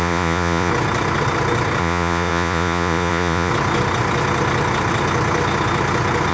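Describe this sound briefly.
Detroit Diesel Series 60 diesel engine of a 2002 MCI D4000 coach running steadily, heard from on board the bus.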